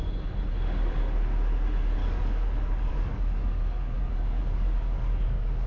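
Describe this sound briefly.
TNSTC bus under way: engine and road noise make a steady low rumble heard inside the passenger cabin.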